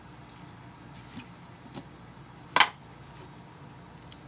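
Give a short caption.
Steady low background hum of a kitchen with a few sharp clicks from kitchen utensils being handled.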